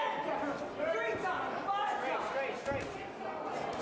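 Several people talking and calling out at once, with a few short knocks among the voices.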